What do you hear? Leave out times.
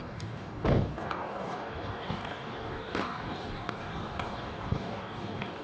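Tennis balls struck by racquets and bouncing on a hard court during a feeding drill.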